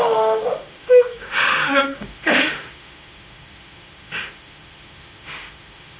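A man sobbing and moaning without words: a wavering moan at the start, two shorter cries, then a sharp, noisy breath, the loudest sound, about two seconds in, followed by two faint breaths.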